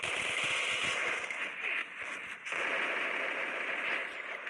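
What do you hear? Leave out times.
Firework set off.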